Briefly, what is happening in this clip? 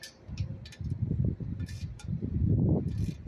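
Hand tools working on an air compressor being taken apart.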